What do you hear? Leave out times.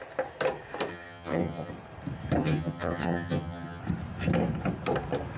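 Irregular clunks, knocks and scrapes of a new engine mount for a 2004 Toyota Matrix being worked by hand down into place, bumping against the parts around it in the engine bay.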